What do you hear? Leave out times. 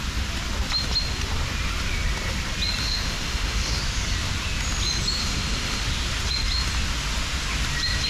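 Small birds chirping in park trees.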